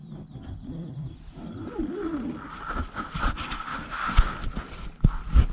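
Close handling noise: the camera's microphone rubbing and knocking against a camouflage jacket as the camera is moved, a rustling scrape with frequent bumps that grows louder and cuts off suddenly near the end.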